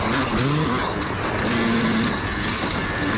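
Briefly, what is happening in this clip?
Two-stroke Yamaha dirt bike engine being ridden hard, revving up and falling back again and again as the throttle is opened and closed through the gears, with a few brief drops in loudness along the way.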